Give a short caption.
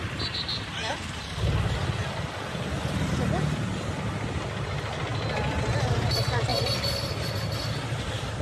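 A motor vehicle's engine runs with road noise as it drives along a street.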